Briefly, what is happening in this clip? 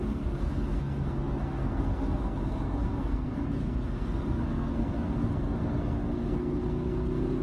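Car engine and road noise heard from inside the cabin at track speed, the engine's pitch climbing and falling as the car accelerates and slows.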